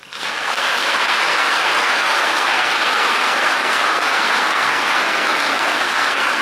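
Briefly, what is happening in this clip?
A large audience of graduates applauding.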